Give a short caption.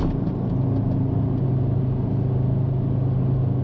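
Off-road vehicle engine running steadily under load while driving.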